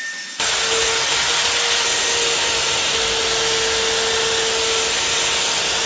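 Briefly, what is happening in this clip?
Electric drill spinning a steel pin in its chuck while a strip of abrasive cloth polishes it.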